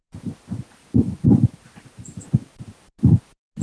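A few faint, short low thumps, irregularly spaced, in an otherwise quiet room.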